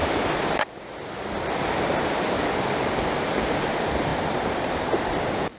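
Steady rush of a river running over rapids. It drops out abruptly about half a second in, builds back up, and cuts off suddenly near the end.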